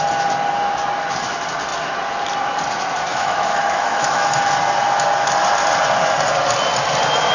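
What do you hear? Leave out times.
MTH O-scale model SD45T-2 diesel locomotive with its train running on three-rail track: a steady whine and hum from the locomotive, with scattered light clicks of wheels over the rails, growing louder as it approaches.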